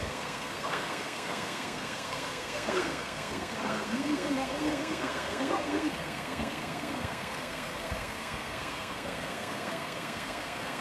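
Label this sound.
fountain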